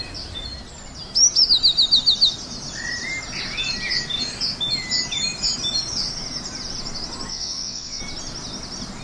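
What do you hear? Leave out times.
Dawn chorus: several songbirds singing at once, overlapping high chirps and trilled phrases.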